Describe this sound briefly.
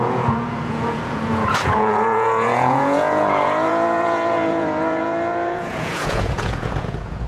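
Rally cars driven hard around a tight track, one after another: engines revving high, the note climbing and dropping with gear changes and lifts through the corners, with tyres squealing.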